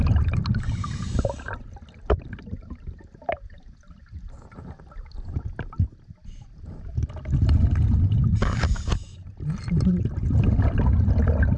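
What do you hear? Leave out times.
Scuba diver breathing underwater through a regulator: a short hiss on each inhale and a long bubbling rumble of exhaled air, repeating several times.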